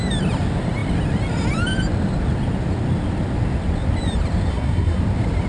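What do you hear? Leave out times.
Steady low wind rumble on the microphone over open water, with scattered short bird chirps and whistles, some rising and some falling in pitch, at several points.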